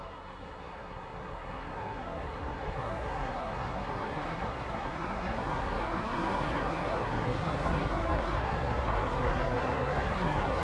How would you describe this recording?
Recorded beneath Gravelly Hill Interchange in Birmingham, otherwise known as Spaghetti Junction, with a Zoom H4N. We were stood next to Tame Valley Canal with traffic passing approximately 20m above our heads. With thanks to Ian Rawes and Bobbie Gardner.